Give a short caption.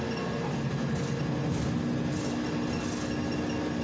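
Interior running noise of a Volgabus 5270G2 LNG city bus driving along a road: a steady engine and drivetrain drone over road and rattle noise.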